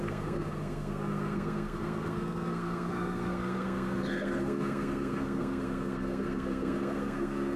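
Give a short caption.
Aprilia Tuono V4 1100 Factory's V4 engine running under way at fairly steady revs.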